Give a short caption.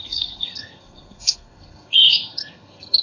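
Painted bunting singing.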